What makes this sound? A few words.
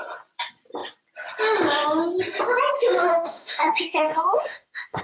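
child voice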